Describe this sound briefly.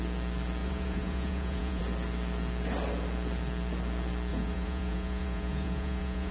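Steady electrical mains hum, a low buzz of evenly spaced tones.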